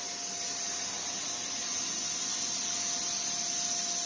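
Household vacuum cleaner running steadily, its hose sucking the air out through the valve of a plastic vacuum storage bag so that the bag shrinks tight around a spring mattress. A steady whine sits over the rushing air.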